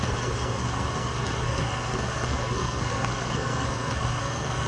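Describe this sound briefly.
Stand mixer motor running steadily, beating buttercream while softened butter is added in portions.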